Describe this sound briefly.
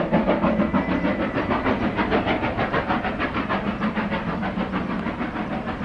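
GWR Manor class 4-6-0 steam locomotive No. 7827 Lydham Manor, a two-cylinder engine, working hard up a gradient with a heavily loaded train, its exhaust barking in a steady, even beat.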